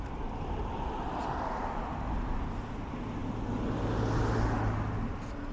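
Road traffic: motor vehicles passing close by, with two swells of engine and tyre noise, one about one and a half seconds in and one about three and a half to four and a half seconds in. A low engine hum is strongest during the second swell.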